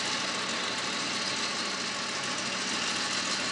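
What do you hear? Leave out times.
Boxford lathe running with a boring tool cutting an 8 mm bore in a steel spindle, a steady machine noise.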